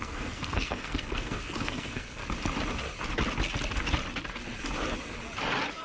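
Radon Swoop 170 enduro mountain bike descending a dirt trail at race pace: tyres on dirt and loose stones, with many short knocks and rattles from the bike over bumps and low wind rumble on the camera microphone. A louder rush of noise comes just before the end.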